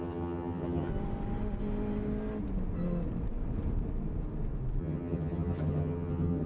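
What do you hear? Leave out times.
Supercharged 1.6-litre four-cylinder engine of an R53 Mini Cooper S heard from inside the cabin under hard track driving.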